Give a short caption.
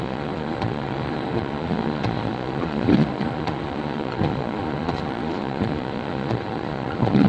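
Steady in-car road and engine noise of a car driving on a wet road.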